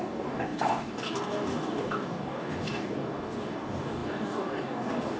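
A drink being poured from a bottle into a glass, dripping and trickling, with a few short clinks.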